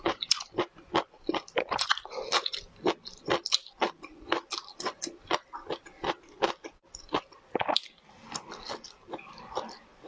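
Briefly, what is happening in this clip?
Close-miked crunching and chewing of crisp food.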